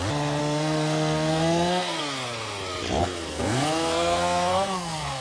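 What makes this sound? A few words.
two-stroke engine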